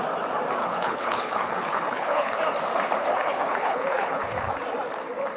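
Large audience laughing and clapping together, a steady wash of laughter and applause that eases off near the end.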